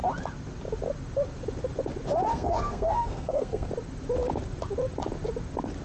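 Guinea pigs making quick, short squeaks and chirps, several a second, busiest and loudest about two to three seconds in.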